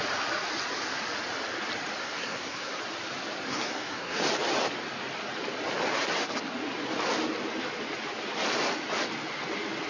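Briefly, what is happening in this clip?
Steady outdoor background hiss.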